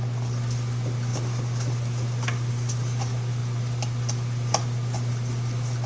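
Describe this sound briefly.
Scattered faint plastic clicks and ticks as the small parts of a solar garden light are handled and its cover worked into place.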